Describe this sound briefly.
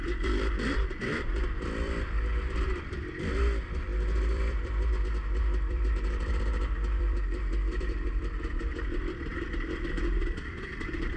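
Dirt bike engine running under changing throttle while riding a rough dirt trail, revving and easing off a few times, with a heavy low wind rumble on the microphone.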